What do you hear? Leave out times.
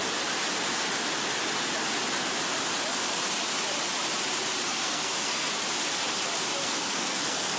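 Floodwater from a lake's open spillway sluice gates rushing and churning past the concrete gate piers: a loud, steady rush of turbulent water.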